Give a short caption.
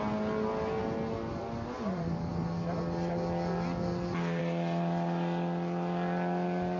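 Peugeot 205 race car's 1.3-litre four-cylinder engine held hard at high revs as it runs up a hillclimb, with a steady high-pitched note.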